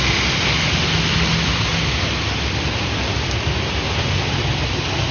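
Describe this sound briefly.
Steady rain and car tyres hissing on a wet road as vehicles pass slowly, with the low hum of their engines underneath.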